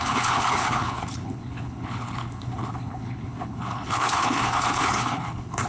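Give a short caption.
Plastic cup of iced juice being drunk from through a straw.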